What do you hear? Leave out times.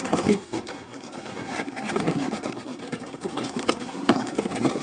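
Packing tape on a cardboard shipping case being slit and torn open, with cardboard scraping, rustling and knocking as the flaps are handled.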